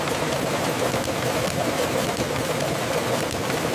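Sheet-fed banknote printing press running: a steady machine noise with irregular light clicks and clacks as sheets are delivered onto the stack.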